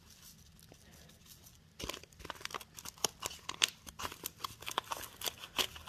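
Paper packet of taco seasoning mix being torn open and shaken out, a run of quick crinkling clicks starting about two seconds in.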